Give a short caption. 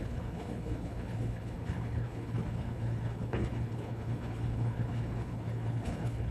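Street ambience dominated by a steady low mechanical hum, with a few short sharp clicks scattered through.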